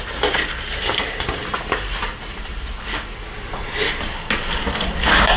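Cardboard packaging being handled: scattered light clicks and rustles, with a louder rustle near the end.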